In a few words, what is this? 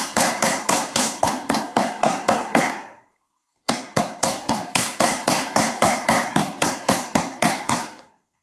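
hammer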